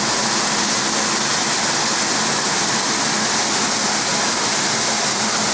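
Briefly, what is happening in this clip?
Steady rush of running water and aeration.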